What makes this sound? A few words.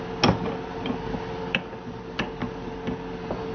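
band saw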